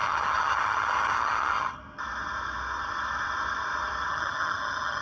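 Steam hiss played through the speaker of a Hornby Coronation-class steam locomotive model's Youchoos DCC sound decoder. The loud hiss cuts out about two seconds in, and after a brief break a quieter steady hiss carries on.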